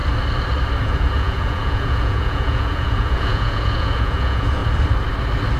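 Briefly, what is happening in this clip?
Steady running noise of a vehicle travelling along a paved road, picked up by a camera mounted on it.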